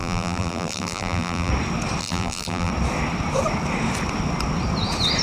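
Scattered sharp clicks and ticks of a fly rod and line being handled, with a short high chirp near the end.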